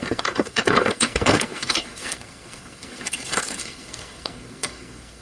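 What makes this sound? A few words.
miter saw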